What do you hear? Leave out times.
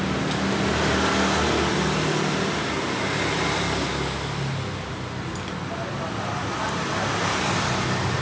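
Street traffic.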